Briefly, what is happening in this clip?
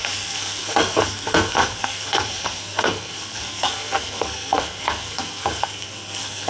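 Wooden spatula scraping and knocking around a nonstick frying pan in irregular strokes, stirring freshly added spices into a thick fried onion masala, which sizzles softly underneath.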